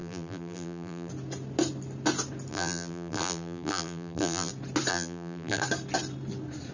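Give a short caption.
Metal spoon clinking and scraping against a stainless steel plate as poha is scooped up.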